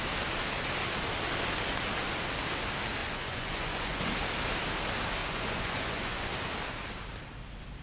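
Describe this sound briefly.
80/20 ground chuck burger patties sizzling on the hot grate of a Big Green Egg kamado grill over charcoal.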